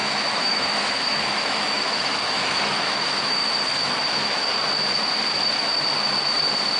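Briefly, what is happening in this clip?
The four Pratt & Whitney F117 turbofan engines of a Boeing C-17 Globemaster III at takeoff power during its takeoff roll. It is a loud, steady roar with a high, steady whine over it.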